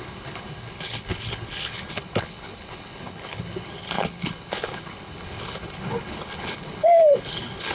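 Light clicks and knocks of split bamboo strips being handled and laid across each other. Two short high-pitched calls come in the last third, the second louder and the loudest sound.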